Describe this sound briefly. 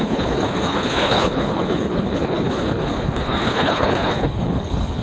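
Wind of 40-plus knots blowing hard across a head-mounted camera's microphone at the top of a sailing yacht's mast, a steady heavy rumble, with the rush of breaking seas below.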